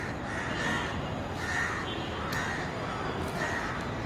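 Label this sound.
crow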